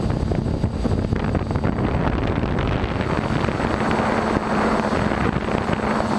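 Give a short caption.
TBS Discovery quadcopter's brushless motors and propellers humming steadily, heard from on board.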